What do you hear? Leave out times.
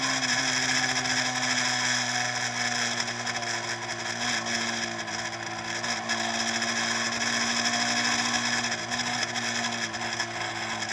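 Tour boat's engine running steadily with a droning hum.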